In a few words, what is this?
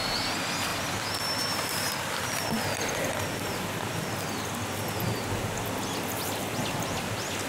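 bird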